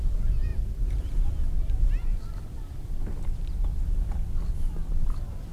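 Wind rumbling on the microphone, rising and falling in gusts, with a few short, high chirping bird-like calls over it.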